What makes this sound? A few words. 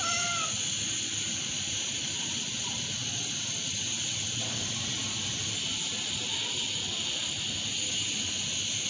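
cat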